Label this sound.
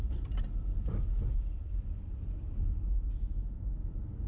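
car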